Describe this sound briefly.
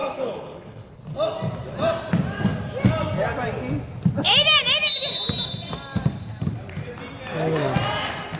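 Basketballs bouncing on a gym's hardwood floor during play, amid the voices of players and spectators echoing in the large hall.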